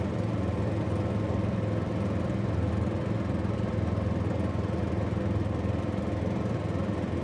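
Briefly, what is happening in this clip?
Heavy machinery's diesel engine running steadily at a constant speed, a continuous drone with a steady hum in it.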